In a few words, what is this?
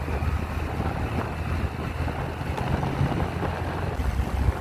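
wind noise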